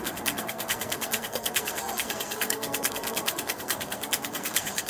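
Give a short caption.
Spinning reel ticking rapidly and evenly as a hooked walleye is reeled in.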